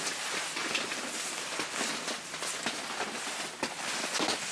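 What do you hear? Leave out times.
Shiny nylon snowsuit fabric rustling and swishing as the suit is moved and handled, with a few sharp knocks.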